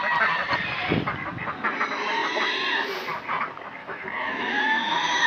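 Farmyard poultry, chiefly chickens, clucking and calling, with wavering calls overlapping through the whole stretch.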